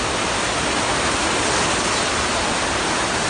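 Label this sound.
river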